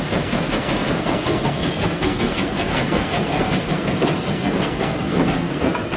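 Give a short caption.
Small steam tank locomotive, no. 1 'Thomas', working past with a coach: rapid, even exhaust chuffs over a hiss of steam.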